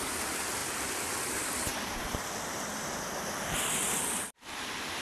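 Fast, shallow river water rushing over rocks as a steady noise. It cuts out for an instant about four seconds in, then resumes.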